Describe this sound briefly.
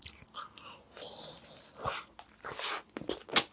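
Close-miked eating of burgers: quiet chewing with wet mouth clicks and smacks.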